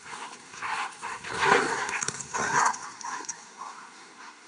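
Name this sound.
dog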